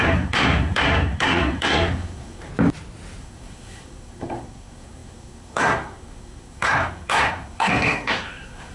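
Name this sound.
hammer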